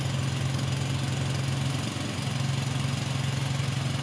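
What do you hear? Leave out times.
Diesel engine of a Caterpillar high-reach demolition excavator running steadily under load as its long boom works.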